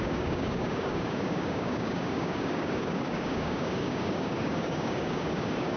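Two gas canister camping stoves burning at full flame under a wire grill basket: a steady, even rushing noise that does not change.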